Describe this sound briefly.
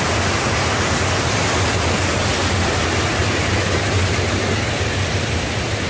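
Mountain stream rushing over rocks and small cascades: a steady, even rush of water.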